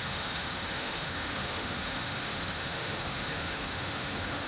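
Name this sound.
soldering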